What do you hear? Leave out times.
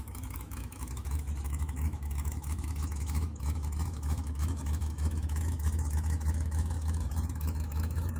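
Low, steady rumble of a race boat's engines running at idle speed in a canal.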